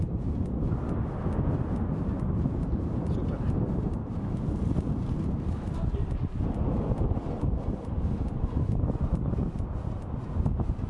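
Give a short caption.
Loud, gusting wind buffeting the microphone: a steady rumble that rises and falls.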